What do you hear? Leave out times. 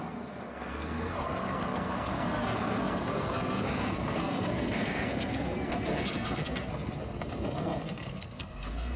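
The Cummins 5.9 six-cylinder diesel of a 1997 Dresser TD12-CXP crawler dozer running under load while it pushes dirt.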